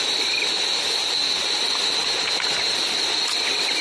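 A steady high-pitched chorus of night insects, such as crickets, over the even rush of running river water, with a few small clicks in the second half from the wet net and its weights being handled.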